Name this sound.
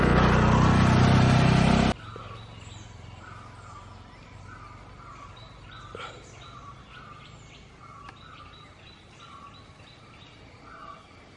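bird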